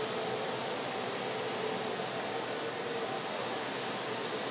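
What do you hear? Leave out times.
Mazak VTC-250D/50 CNC vertical machining center running while cutting parts: a steady mechanical whir with a held mid-pitched hum, unchanging throughout.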